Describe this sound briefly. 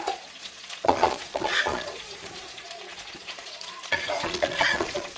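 A spoon scraping and knocking against a hot non-stick frying pan in a run of short strokes as cooked greens are scooped out into a steel bowl, with the pan sizzling.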